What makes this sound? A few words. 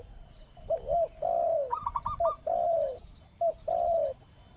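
dove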